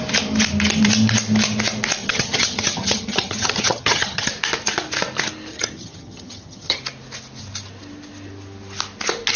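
A deck of divination cards being shuffled by hand: a quick patter of card flicks that thins out for a few seconds past the middle, then picks up again near the end.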